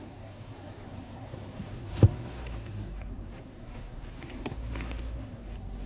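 Low rumble of a Chery Tiggo 8 Pro rolling slowly over a bumpy grass track, heard from inside the cabin, with a single sharp knock a little before the middle and a few faint clicks.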